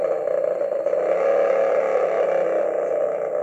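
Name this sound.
phone ringer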